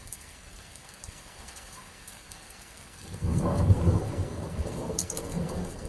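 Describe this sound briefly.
Steady rain falling, with scattered drops ticking on a nearby surface.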